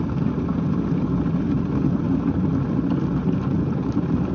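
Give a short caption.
A steady low noise.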